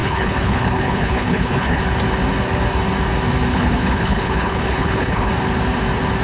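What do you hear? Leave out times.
Steady cabin noise inside a Boeing 717 standing at the gate.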